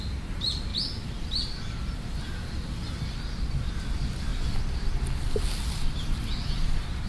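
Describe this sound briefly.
Small birds chirping on and off over a steady low outdoor rumble.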